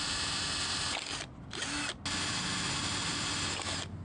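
Electric drill running in bursts while drilling holes for a tweeter's mounting screws and wire. It runs for over a second, stops, gives a short weak burst, runs again for nearly two seconds, then stops, with one brief burst near the end.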